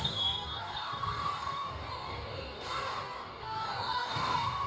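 Volleyball being hit, with a few thuds, over the chatter and cheering of a gym crowd.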